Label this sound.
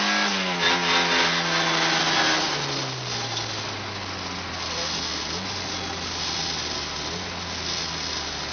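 car engine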